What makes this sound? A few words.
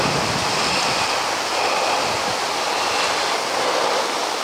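ambient noise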